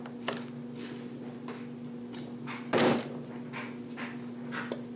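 A flipped plastic water bottle coming down with a single loud thunk about three seconds in.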